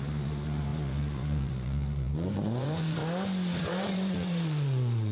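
Nissan 200SX S13 drift car's engine as the car drives close past: a steady note, then a rise under throttle about two and a half seconds in, then a long falling glide as it goes by.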